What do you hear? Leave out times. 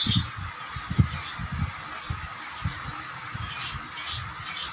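Caged grey-cheeked bulbul (cucak jenggot) calling.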